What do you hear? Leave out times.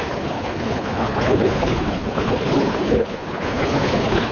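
Water rushing and splashing steadily around an inflatable raft sliding down a rafting water slide, with wind buffeting the chest-mounted microphone.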